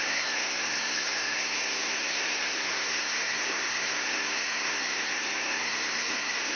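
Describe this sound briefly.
CNC vertical band sawmill running and sawing a log on its carriage: a loud, steady machine whine and hiss.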